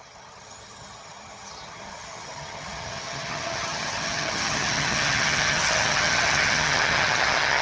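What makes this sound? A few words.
engine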